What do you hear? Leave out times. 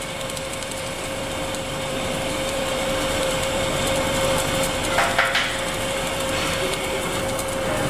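Automated welding arc of a Kistler pipe-welding machine crackling steadily as it welds the seam of a segmented steel pipe elbow.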